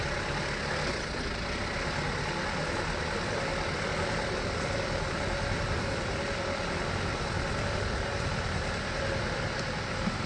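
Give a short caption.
Motor vehicle running steadily along a stony dirt track, a constant engine hum over road rumble.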